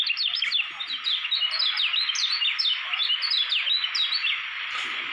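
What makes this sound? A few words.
white-eye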